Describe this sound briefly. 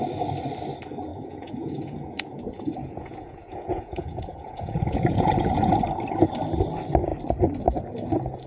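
Scuba diver breathing underwater through a regulator.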